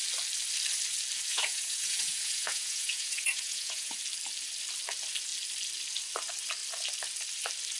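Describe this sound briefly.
Light rain falling in the forest: a steady soft hiss with scattered drops ticking here and there.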